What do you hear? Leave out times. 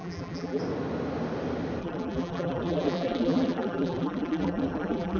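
Steady rumble of a motor vehicle running nearby, growing louder.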